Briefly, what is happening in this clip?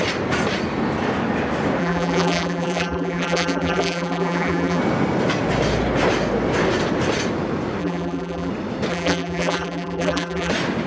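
Loaded Taki 1000 and Taki 43000 tank wagons of a freight train roll slowly past, their wheels clacking and knocking over the rail joints.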